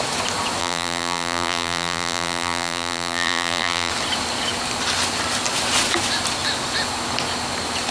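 Wild cockatoos scuffing and tapping at shoes with scattered light clicks, one sharp tap about six seconds in. A short, soft rasping call comes near the end, over a steady faint hum.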